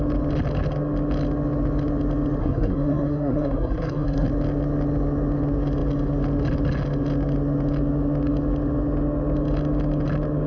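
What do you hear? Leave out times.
Tricycle motorcycle engine running at a steady cruising speed, a constant drone that holds nearly the same pitch, with wind and road rumble underneath.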